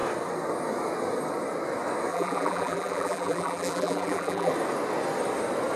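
O gauge model diesel locomotive running past with a wagon in tow, giving a steady, unbroken running sound.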